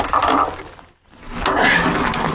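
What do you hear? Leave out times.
Time-trial bicycle setting off: sharp clicks and ticks from the bike as the rider clips into the pedals and pulls away.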